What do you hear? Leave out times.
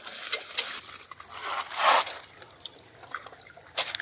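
Inflatable Explorer K2 kayak being handled and pushed off a rocky shore: its vinyl hull scrapes and rubs against the rock, with scattered crunches and clicks.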